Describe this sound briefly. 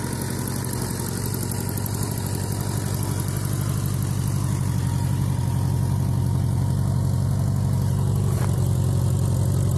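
1984 Honda Gold Wing GL1200's liquid-cooled flat-four engine idling steadily through its twin mufflers.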